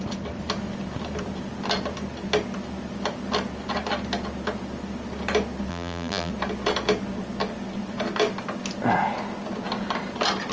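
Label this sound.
drive cage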